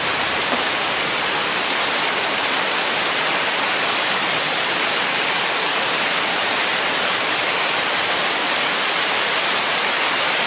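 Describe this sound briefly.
Steady heavy rain falling on forest foliage.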